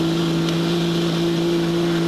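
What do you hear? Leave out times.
Diesel pickup truck's engine under full load pulling a weighted sled, holding one steady, unchanging drone.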